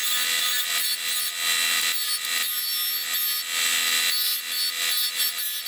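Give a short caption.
Ryobi 370 W belt and disc sander running with a steady motor hum while a hardened steel gouge blank, cut from linear rail, is ground against the sanding disc to clean it up and add clearance on its underside.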